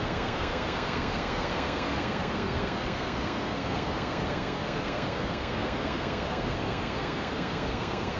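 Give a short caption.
Waterfall pouring over a rock ledge into a rocky mountain stream.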